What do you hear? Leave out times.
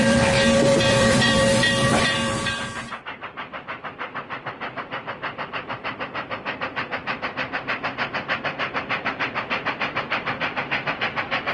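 Steam train.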